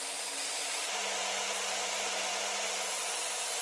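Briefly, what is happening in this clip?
WARRIOR W0506 belt-and-disc sander running steadily while a wooden bar is pressed against its spinning sanding disc, abrasive rasping on the wood's end grain at a 45° angle.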